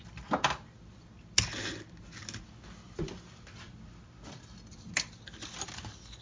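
Scattered light clicks and knocks of a plastic jar of soldering flux and a handheld torch being set down and handled on a workbench, the sharpest about one and a half seconds in and about five seconds in.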